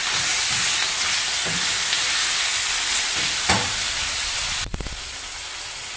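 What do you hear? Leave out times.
Minced meat and onions sizzling in a frying pan as tomato paste is stirred in with a wooden spoon, the spoon knocking softly against the pan.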